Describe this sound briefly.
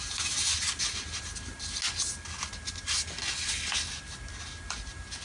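A sheet of paper being folded by hand: soft rustling and sliding as fingers run along the folds and press the creases flat, with a sharp crackle of paper now and then.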